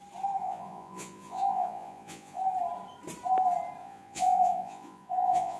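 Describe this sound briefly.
A bird calling: after a quiet start.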